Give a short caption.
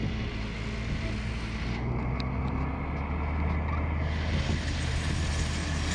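John Deere tractor's diesel engine driving a Seppi M flail mulcher through dry grass and weeds.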